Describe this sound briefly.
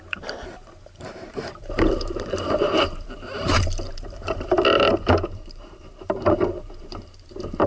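Water and handling noise picked up by a camera in a waterproof housing as it plunges under the sea.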